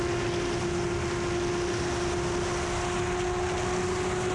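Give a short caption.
RC model airplane's engine and propeller running at a steady high pitch, heard from on board the plane over a dense low rush.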